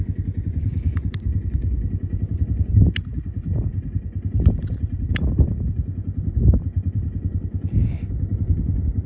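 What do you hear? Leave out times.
An engine idling steadily, a low even hum.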